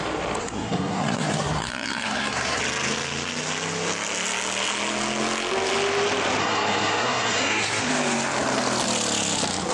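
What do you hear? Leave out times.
Corvette C6R GT race cars' V8 engines passing at racing speed, the engine note repeatedly climbing and dropping as they accelerate, shift and lift for corners.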